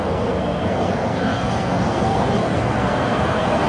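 Steady road-traffic noise with the low hum of an idling vehicle engine.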